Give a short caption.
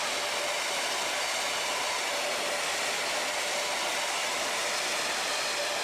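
Freight train of tank wagons approaching and passing close at speed.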